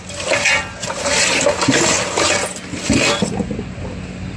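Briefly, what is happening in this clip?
A hand mixing marinated chicken pieces in a large metal pot, with irregular clinks of bangles on the wrist and soft knocks against the pot.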